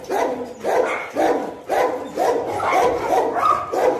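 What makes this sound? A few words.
dog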